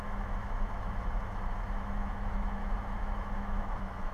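Ikarus C42 microlight's engine and propeller running steadily in cruising flight, heard inside the cockpit as an even drone.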